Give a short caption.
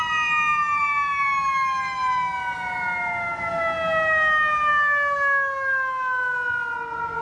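Fire engine siren wailing.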